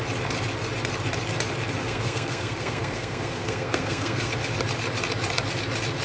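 Electric hand mixer running steadily, its beaters churning flour and wet ingredients into banana cake batter in a plastic bowl.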